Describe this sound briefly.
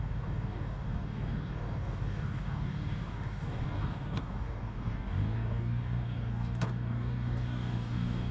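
Small outboard motor running steadily as it pushes an inflatable dinghy.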